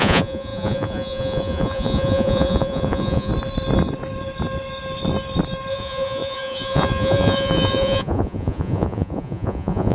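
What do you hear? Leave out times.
Passenger train running with wind noise and wheel clicks over rail joints.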